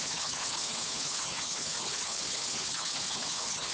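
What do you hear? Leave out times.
Garden waterfall: water pouring over stone ledges and splashing into a pool, a steady, even rush.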